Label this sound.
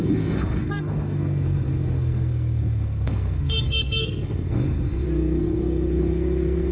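motorcycle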